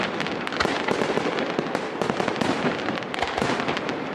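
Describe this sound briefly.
Aerial fireworks display.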